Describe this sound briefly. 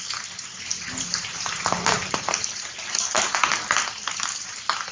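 Rain falling on tree foliage: many irregular, sharp drops tapping on leaves over a steady high hiss.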